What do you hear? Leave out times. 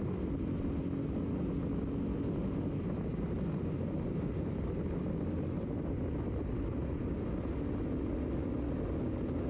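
Zongshen RX3 motorcycle's single-cylinder engine running at road speed, under a steady rush of wind on the microphone.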